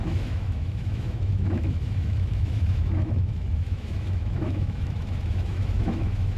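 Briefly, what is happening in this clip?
Inside a car driving in the rain.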